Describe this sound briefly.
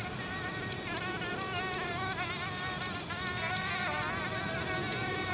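Insect buzzing: a steady, slightly wavering hum of bees in flight, with several pitches sounding together.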